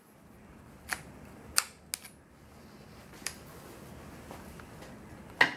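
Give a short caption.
Sharp metallic clicks of animal control catch poles being worked.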